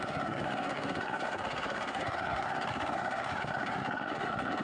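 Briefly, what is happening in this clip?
Kubota ZT155 single-cylinder diesel engine on a two-wheel walking tractor, chugging with a fast, even beat as it hauls a loaded rice trailer through mud.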